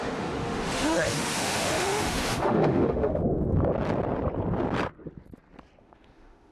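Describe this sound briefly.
Ocean wave breaking over a swimmer's waterproof camera held at the waterline: loud rushing surf and splashing.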